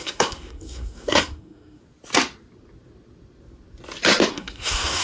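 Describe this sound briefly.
A VHS cassette and its cardboard sleeve being handled.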